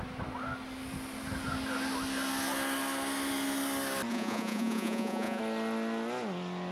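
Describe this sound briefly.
Peugeot 205 1300 race car's four-cylinder engine under hard acceleration.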